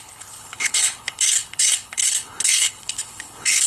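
A razor knife blade scraping a 3D-printed PLA part in a run of short, repeated strokes, shaving off leftover support material.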